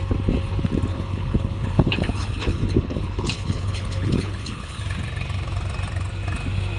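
Diesel engine of a JCB 3DX backhoe loader running steadily as it digs and loads soil, with a few sharp clatters from the bucket and the soil it tips into a tractor trolley.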